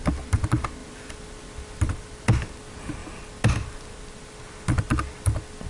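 Computer keyboard typing: irregular keystrokes as a line of HTML is entered, with two louder key presses about two and a half and three and a half seconds in.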